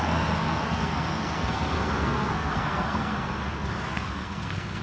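A vehicle going by: a steady rushing noise with a low hum under it, loudest near the start and slowly fading away.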